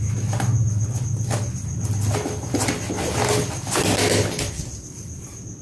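A budgerigar held in a hand flaps its wings in a quick flurry about four seconds in, with scattered rustles before it. A steady high chirring of crickets runs underneath.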